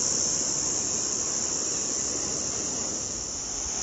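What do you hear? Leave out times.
A steady, high-pitched insect chorus sounds without a break, over a low rush of surf and wind.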